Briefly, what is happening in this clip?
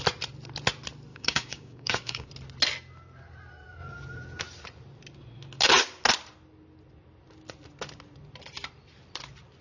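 Adhesive tape being pulled off a roll and torn while a package is taped shut: a series of short, sharp rips.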